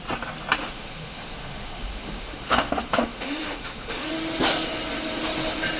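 Cordless drill-driver motor running steadily from about four seconds in, driving a screw into a scooter's front fender; the screw is only run in, not yet tightened. Before it, a few short knocks and clicks of the parts being handled.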